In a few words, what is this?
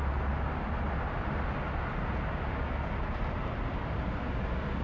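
airport ambience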